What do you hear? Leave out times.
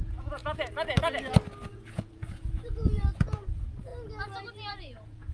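Players shouting and calling to each other on a soccer pitch.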